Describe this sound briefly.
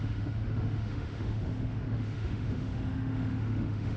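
Small fishing boat's motor running steadily under way, with water rushing past the hull and wind buffeting the microphone.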